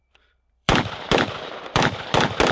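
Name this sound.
rifle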